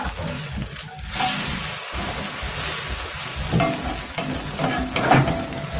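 Egg-and-onion omelette sizzling in oil in a nonstick frying pan, with a plastic spatula scraping and tapping against the pan as the omelette is turned over. The sizzle grows louder about a second in, as the uncooked side meets the pan.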